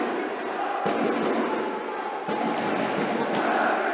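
Spectators in an indoor roller hockey rink making a steady din of many voices, with a few faint clicks of sticks and ball on the rink floor.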